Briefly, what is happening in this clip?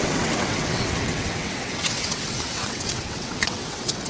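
Steady rush of water, like surf and splashing, easing slightly.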